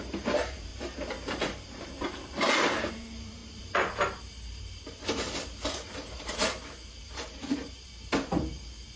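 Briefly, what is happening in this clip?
Dishes and utensils being handled: a string of knocks and clinks.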